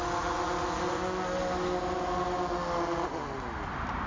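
DJI Phantom 4 quadcopter's motors and propellers whining steadily as it hovers low and sets down. Near the end the whine drops in pitch as the motors slow.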